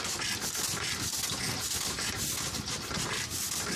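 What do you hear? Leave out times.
Single-cylinder hopper-cooled gas engine of an antique Jacobson friction-drive tractor running, with a dense, irregular clatter of clicks and knocks.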